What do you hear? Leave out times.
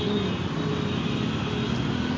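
Steady road-traffic noise heard from a moving motorcycle: the bike's own engine and the surrounding motorbikes and cars blend into a continuous even rumble.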